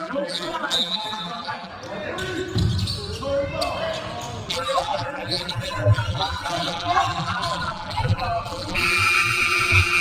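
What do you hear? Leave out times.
Players and crowd shouting over a basketball bouncing on the gym floor as a high school game's clock runs out.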